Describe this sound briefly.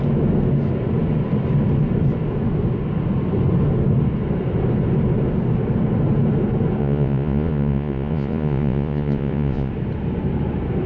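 2024 Kia Ceed SW's 1.5 T-GDI turbocharged petrol engine heard from the cabin, with tyre and road noise, while the car is driven briskly. The engine note rises and falls with the revs.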